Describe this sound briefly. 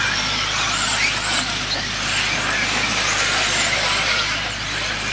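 Several 1/10-scale electric 4WD RC buggies racing on a clay track: high motor whines rise and fall as they speed up and slow down, over steady tyre noise.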